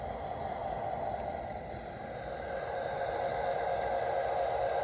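G-scale model diesel locomotive and caboose rolling along garden track: a steady whirr of the motor gearing and wheels on the rails, growing louder from about two seconds in as the train nears.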